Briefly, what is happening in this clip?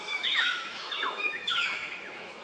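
Birds singing: a run of high, held whistled notes that step between pitches.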